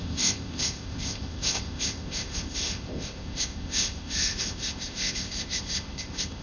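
Quick, even rubbing strokes, about two to three a second, as bitumen of Judea is worked onto a vase's surface. A steady low hum runs underneath.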